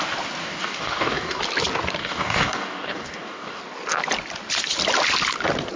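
Shallow seawater sloshing and splashing among rocks in a tide pool, with irregular splashes that are busiest in the last couple of seconds, over a steady rush of wind on the microphone.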